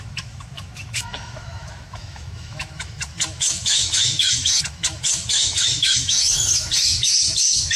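Baby macaque screaming in distress: a run of short, harsh, high squeals, scattered at first and then loud and rapid, about four a second, from roughly three and a half seconds in.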